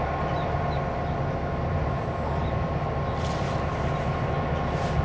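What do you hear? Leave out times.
Freight train with diesel locomotives: a steady low rumble of engines and cars.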